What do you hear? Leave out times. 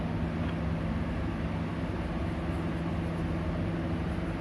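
Domestic cat purring close to the microphone while being scratched on the head, a steady low rumble that does not break.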